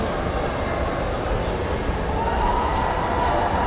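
Outdoor city background noise with a steady low rumble; a steady whine comes in about halfway through and holds.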